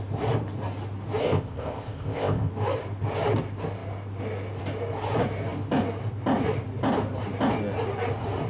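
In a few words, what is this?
frame saw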